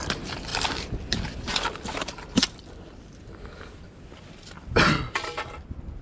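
Scattered clicks, scuffs and knocks of a caught snook being handled on rocks and of footsteps over stone, with a louder rustling burst about five seconds in. A low wind rumble on the microphone runs underneath.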